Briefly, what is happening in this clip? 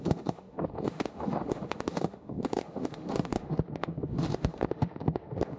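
Fireworks display heard from inside the firing site.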